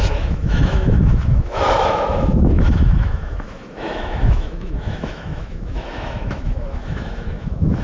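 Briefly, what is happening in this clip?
Wind buffeting the microphone in uneven gusts, with low, indistinct voices under it.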